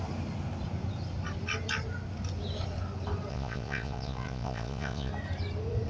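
Domestic mallard drake calling in short, quiet notes several times, among scattered small clicks.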